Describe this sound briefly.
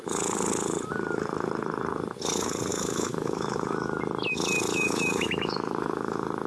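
A cat purring steadily and loudly, swelling and easing with each breath.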